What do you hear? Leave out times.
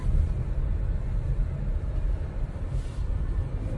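Steady low rumble of a car driving slowly over a rough, frozen dirt road, heard from inside the cabin.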